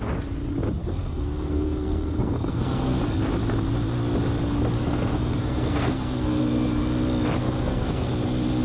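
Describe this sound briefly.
A vehicle engine running on a rough laterite dirt track, its note falling and rising with the throttle, with frequent knocks and rattles from the bumps.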